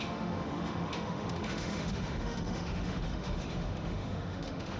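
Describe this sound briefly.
Scania N94UD East Lancs OmniDekka double-decker bus under way, heard from the upper deck: the engine runs with steady road noise and scattered rattles from the body.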